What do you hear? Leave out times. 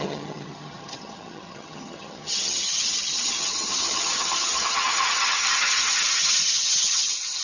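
Compressed-air blow gun hissing loudly as it blows chips and coolant off a freshly milled part on a CNC mill table.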